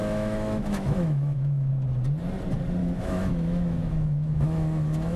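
Rally car engine heard from inside the cabin, running hard at high revs. About a second in the revs drop as the driver lifts off, then climb back a second later and hold steady, with a few brief knocks along the way.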